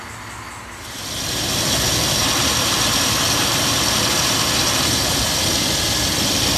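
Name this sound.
truck engine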